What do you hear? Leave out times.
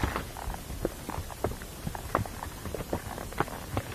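Hooves of a Tennessee Walking Horse on a dirt trail.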